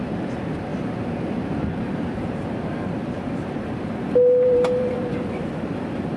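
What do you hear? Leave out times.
Steady low cabin rumble of an Emirates Airbus A380 descending through cloud: engine and airflow noise heard from inside the cabin.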